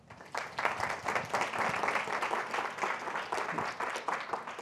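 Audience applauding, a dense patter of many hands clapping that starts about half a second in and keeps going.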